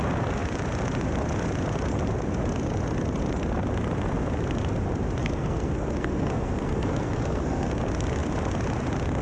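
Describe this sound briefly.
Wind buffeting a helmet camera's microphone during a descent under an open parachute canopy.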